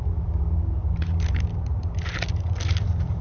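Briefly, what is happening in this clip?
Pages of a hardcover picture book being handled and turned: a few short papery rustles and crinkles over a steady low rumble.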